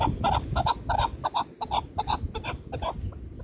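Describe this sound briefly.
Chukar partridges calling.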